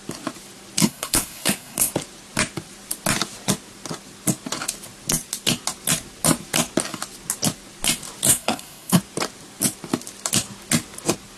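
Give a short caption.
Fingers pressing and kneading clear slime with yellow glitter mixed in, making sharp sticky clicks and pops as air pockets burst.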